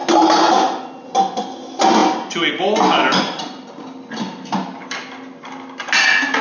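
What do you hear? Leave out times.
Stainless steel bowl and fittings of a commercial food processor being assembled onto its base: a series of metallic clanks and knocks as the bowl, pin and lid are seated.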